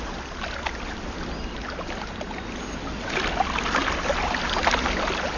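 Water lapping and splashing softly, growing a little fuller from about halfway through.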